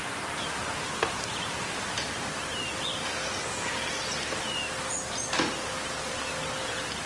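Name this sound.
room tone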